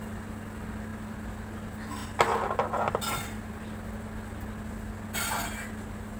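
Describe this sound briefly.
Small scissors snipping through hair.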